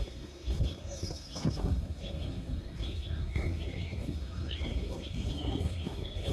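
Small birds singing faintly, a run of short repeated chirps, with a few footsteps on a dirt path, two of them louder, about a second and a half and one and a half seconds in. The sound cuts off suddenly to silence just before the end.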